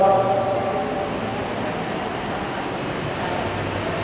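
A man's voice through a microphone and PA holds a long, steady note that fades out about a second in. After that there is only a steady rushing noise from the electric stand fans and the room.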